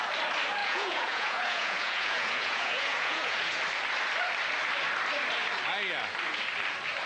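Studio audience applauding and laughing, a dense steady clatter of clapping with voices mixed in, easing slightly near the end.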